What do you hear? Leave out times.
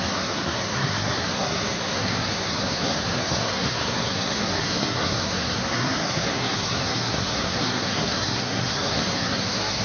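Waterfall in full flood: a broad sheet of water pouring over rock ledges and rushing downstream, a steady, loud rush of water.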